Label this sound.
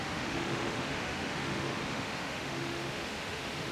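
waterfall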